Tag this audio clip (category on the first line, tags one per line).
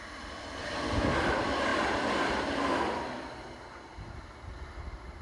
Soundscapes > Urban
field-recording
railway
Tram